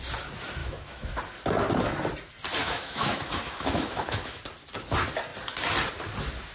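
Cardboard packaging being handled and lifted out of a monitor box: irregular rustling and scraping with several knocks, the loudest about one and a half seconds in.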